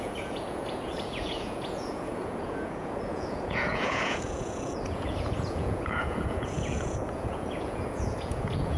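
Outdoor ambience with frequent short, high chirps from birds or small animals. A low rumble builds from about halfway through, and there is a brief rustling noise about three and a half seconds in.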